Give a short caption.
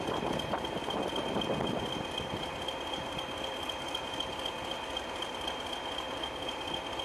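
British Rail diesel locomotive engine running steadily at idle.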